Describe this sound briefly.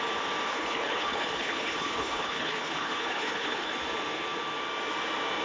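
Jet aircraft engines running steadily: an even rush of noise carrying a constant high-pitched whine.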